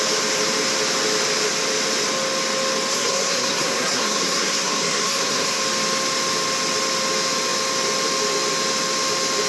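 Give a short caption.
Cleaver Brooks FLEX boiler burner running through pilot ignition to main flame. Its combustion air fan makes a steady, unbroken whir with a whine over it.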